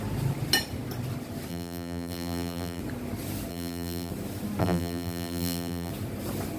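Street-food stall background: a steady low hum with a few sharp clinks and knocks, about half a second in, about four and a half seconds in, and twice near the end.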